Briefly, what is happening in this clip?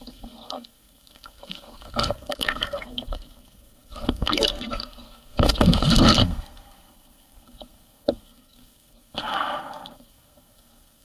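Water splashing and bubbling around an underwater camera as a freediver dives, in irregular bursts.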